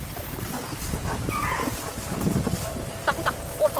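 A low outdoor rumble, with a few short animal calls, faint around the middle and clearer near the end.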